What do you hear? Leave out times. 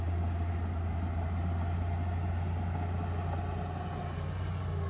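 Heavy diesel engine of earthmoving machinery running steadily with a deep hum.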